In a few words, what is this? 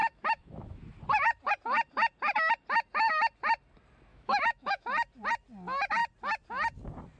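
goose call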